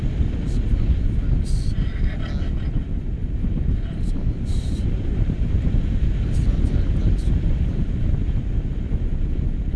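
Loud, steady wind buffeting the camera's microphone as airflow rushes past during a tandem paraglider flight, a continuous low rumble.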